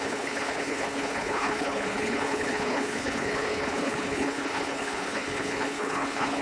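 Electric pressure washer running steadily, its motor humming under the hiss of the water jet from the spray gun as it washes the air conditioner's indoor coil.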